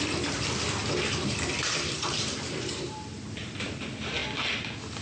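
Mineral water poured from a plastic bottle splashing into a urinal, tapering off about three seconds in, followed by a few light clicks of the plastic bottles being handled.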